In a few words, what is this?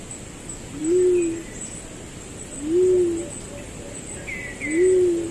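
pigeon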